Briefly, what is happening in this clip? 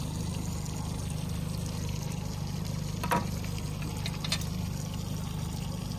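Outboard motor running steadily at low trolling speed, with water trickling and splashing along the hull.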